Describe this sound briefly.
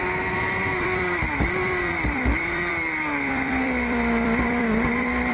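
Single-seater formula race car engine heard from an onboard camera at speed on track. The revs climb and fall slowly through the bends, broken by several sudden short dips in pitch.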